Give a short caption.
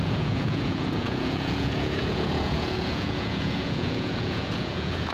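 Street traffic from passing cars and motorbikes, a steady low rumble, with wind buffeting the camera's microphone.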